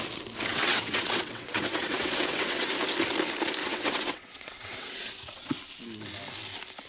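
Crinkling rustle of a bundle of green leaves being handled and pushed into a hollow in a tree trunk; it stops abruptly about four seconds in, and fainter rustling follows.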